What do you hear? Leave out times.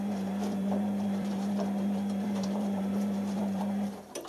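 Beko WM6103 washing machine's drum motor humming steadily as it turns the drum in a pre-wash tumble, with the rustle of wet laundry falling inside.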